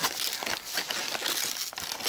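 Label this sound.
packaging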